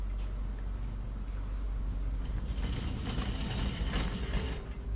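Loaded drink cart rolling over a concrete floor: a steady low rumble with creaks and rattles. A glass door is pushed open partway through.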